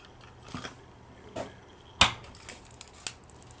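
Plastic suction-cup mount arm of a car phone dock being handled: a handful of separate hard plastic clicks and knocks, the loudest and sharpest a little after two seconds in.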